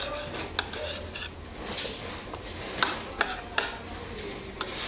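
Metal fork and spoon clinking and scraping against a plate while cutting food, about eight sharp clinks at irregular intervals.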